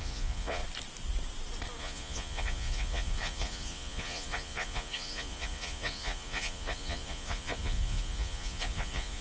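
Fingers patting and rubbing flour into raw mackerel tuna pieces on a wooden board: faint, irregular soft taps and smacks of hand on wet fish.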